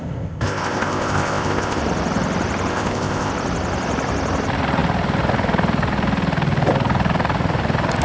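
Military helicopter running close by: a steady rotor chop over turbine noise that starts abruptly about half a second in.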